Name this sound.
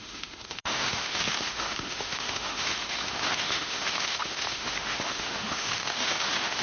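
plastic wrapper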